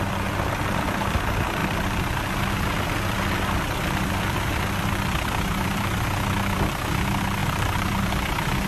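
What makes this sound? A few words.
helicopter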